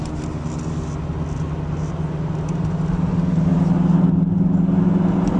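Car engine drone and tyre road noise heard inside the cabin at dual-carriageway speed, the engine note growing louder about halfway through.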